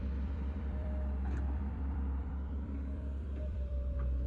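XCMG XE135B excavator's Isuzu 4BG1 diesel engine running steadily under working load as the hydraulics swing and lower a full bucket of soil, with a faint steady whine. A light knock comes about a second in and a louder knock near the end.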